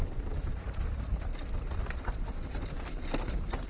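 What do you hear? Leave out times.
Scott Genius full-suspension mountain bike descending a dirt singletrack at speed.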